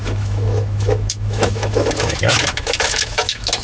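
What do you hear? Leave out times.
Plastic wiring-harness connectors and wire bundles handled against the back of a car radio: repeated clicks, taps and rattles as the plugs are pulled and pushed home.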